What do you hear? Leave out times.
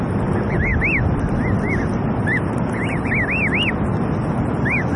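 Canada goose goslings peeping.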